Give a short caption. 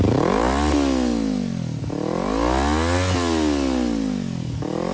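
Kawasaki Ninja 250R's parallel-twin engine through an FMF Apex exhaust, warm, revved from idle in five long rises and falls of pitch. It settles back to idle briefly.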